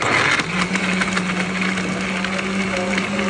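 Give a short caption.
Electric countertop blender pureeing watermelon chunks: it starts with a rattle of pieces knocking around the jar.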